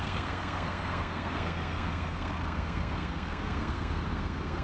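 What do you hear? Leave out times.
Boeing 747-8F freighter's four GEnx turbofan engines as the jet lands and rolls out on the runway: a steady heavy rumble.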